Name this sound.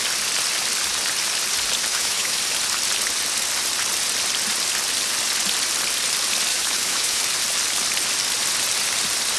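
rain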